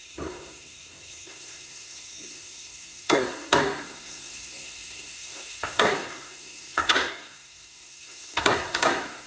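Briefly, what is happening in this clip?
Repeated sharp metal bangs with a short ring, about two dozen in irregular runs, from a long steel bar striking the front cross member of a 2010 Ford F-150 to work it loose for removal.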